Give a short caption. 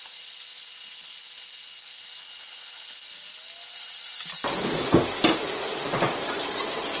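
Chicken cordons bleus sizzling in hot oil in a frying pan.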